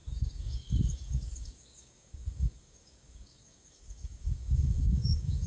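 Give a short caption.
Wind buffeting the microphone in irregular gusts.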